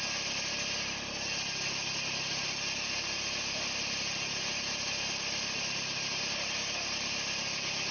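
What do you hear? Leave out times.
A 2006 Scion xA's 1.5-litre four-cylinder engine idling steadily, its misfire repaired.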